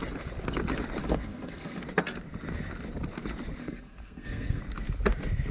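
Mountain bike riding fast down a dirt forest singletrack: tyres rolling over the dirt and the bike rattling, with a few sharp clacks as it hits bumps.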